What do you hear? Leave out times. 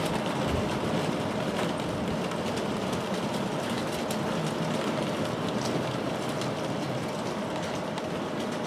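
O gauge model diesel locomotive and coal hopper wagons running on the track: a steady rolling rumble with a faint even hum and scattered light clicks from the wheels.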